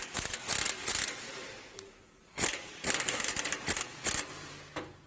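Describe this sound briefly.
Ratchet wrench clicking in rapid bursts as fasteners are turned.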